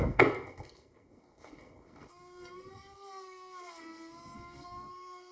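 Two loud knocks, then a small electric power tool's motor running with a steady whine for about four seconds. Its pitch dips briefly partway through, as if under load.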